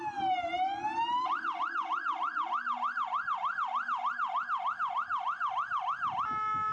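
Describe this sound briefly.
Sirens of several Polish volunteer fire brigade fire engines sounding at once, overlapping slow rising-and-falling wails.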